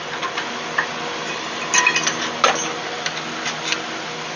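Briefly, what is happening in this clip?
Scattered metal clinks and knocks from a rear disc brake being taken apart: the caliper is lifted off and the pads and their clips are pulled from the caliper bracket.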